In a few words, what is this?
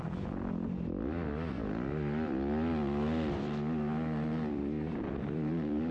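motocross bike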